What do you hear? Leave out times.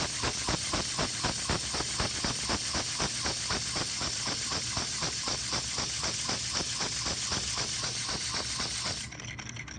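3D-printed compressed air engine running fast: a rapid, even rhythm of exhaust puffs over a steady air hiss.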